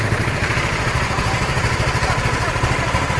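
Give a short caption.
A small engine idling steadily, with a rapid even pulse.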